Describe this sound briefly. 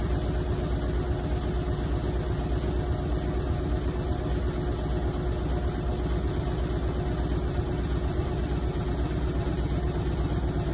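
Whirlpool WTW5010LW top-loading washing machine running mid-cycle: a steady low rumble with a constant hum over it. The owner calls it terribly loud, like a freight train, while Whirlpool's technician says that is just how it is.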